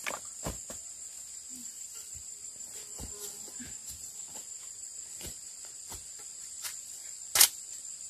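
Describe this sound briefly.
Steady high-pitched insect chirring, of the cricket kind, with scattered knocks and clicks.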